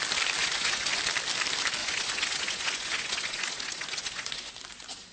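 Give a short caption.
Audience applauding.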